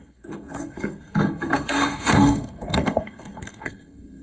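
Hard plastic kitchen dicer being worked: the hinged lid is pressed down to push green capsicum through the grid blade, with handling clatter and one sharp clack a little over two seconds in, then a smaller knock about a second later.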